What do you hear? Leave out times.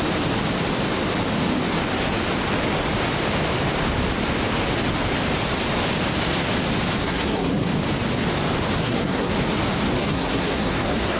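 Ocean surf breaking and washing up a sandy beach: a steady, continuous rush of whitewater with no single crash standing out.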